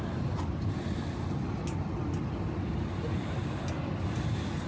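Wind buffeting the microphone: a steady low rumble with a few faint clicks.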